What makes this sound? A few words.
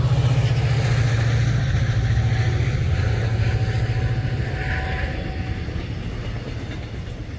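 train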